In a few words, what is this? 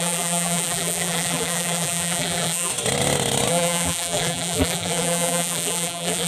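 brush cutter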